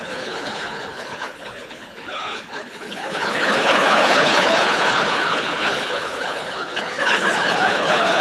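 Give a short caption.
Theatre audience laughing at a joke.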